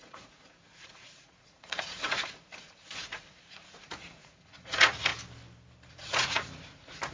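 Paper pages of a handmade journal being turned and smoothed by hand: several brief rustles and flaps, the loudest about five seconds in, over a faint steady hum.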